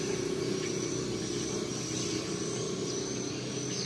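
A steady low mechanical hum, like a motor running, with a constant high insect trill above it.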